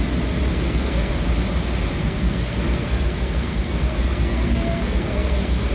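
Steady low rumbling background noise, even in level, with no distinct events.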